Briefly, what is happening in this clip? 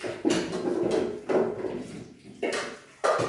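Dishes, pots and cutlery clinking and clattering as they are washed by hand at a sink, in irregular bursts with tap water running at times.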